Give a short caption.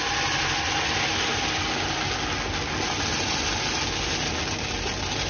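Dora cake (pancake) batter sizzling in hot oil on a tawa.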